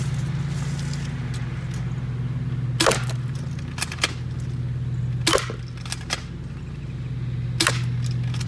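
Airsoft gun fired three times, about two and a half seconds apart. Each shot is a sharp crack closely followed by the BB hitting a plastic flower pot. Fainter clicks fall between the shots.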